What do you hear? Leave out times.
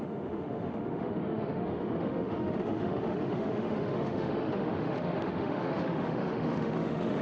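Ariane 5 rocket climbing just after liftoff, its Vulcain main engine and two solid rocket boosters firing.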